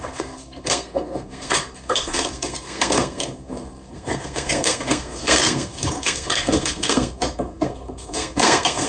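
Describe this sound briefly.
Scissors cutting through the corrugated cardboard of a TV carton: a series of irregular snips, scrapes and cardboard crunches.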